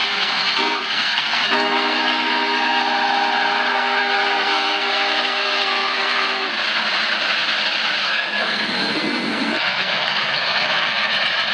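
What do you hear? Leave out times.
Union Pacific 3985, a 4-6-6-4 Challenger steam locomotive, sounding its chime whistle in a long held chord of several tones as it passes.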